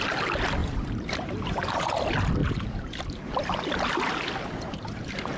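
Water splashing and lapping against a kayak on the sea as it is paddled, in irregular bursts, with one louder, deeper slosh a little under halfway through.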